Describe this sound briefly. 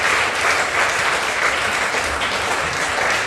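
Audience applauding.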